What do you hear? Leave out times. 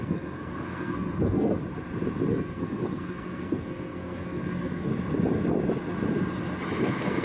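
Kubota DC-105X rice combine harvester running as it harvests, a steady diesel engine drone with the machine's mechanical noise.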